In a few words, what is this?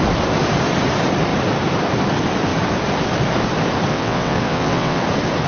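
hiss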